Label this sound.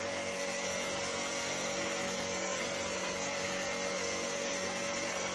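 engine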